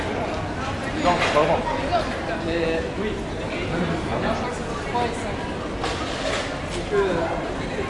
Gal Bordelaise, Bordeaux, France - Gal Bordelaise
Gal Bordelaise ambiance, atmosphere, street
Captation ZOOMH6